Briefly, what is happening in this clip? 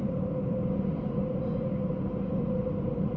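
Bombardier C951 metro train running through a tunnel.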